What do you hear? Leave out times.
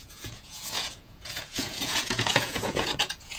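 Packages of table tennis rubber sheets being handled over the blade.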